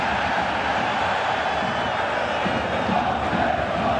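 Football stadium crowd: thousands of fans' voices blending into a steady, even noise.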